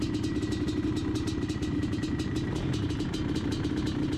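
Dirt bike engine idling steadily, heard up close from the bike itself, a fast even run of firing pulses.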